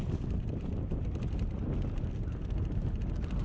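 Mountain bike riding down a dirt singletrack: a steady low rumble of wind on the microphone and tyres on the trail, with a constant stream of quick rattles and clicks from the bike over the rough ground.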